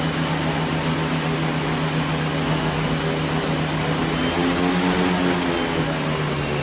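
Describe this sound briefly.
Airboat's engine and air propeller running steadily as the boat moves over open water.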